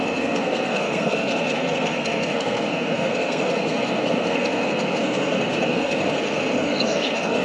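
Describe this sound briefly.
Gas burner of a Cadac Safari Chef camp cooker running with a steady roar under the pizza pan.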